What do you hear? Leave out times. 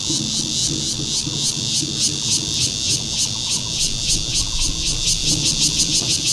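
Insect chorus chirring in a fast, steady pulse, high-pitched.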